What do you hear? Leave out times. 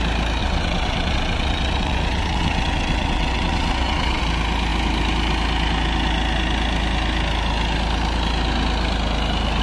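Massey Ferguson 9500 tractor's diesel engine running steadily under load while pulling a plough through dry soil, with a deep rumble underneath.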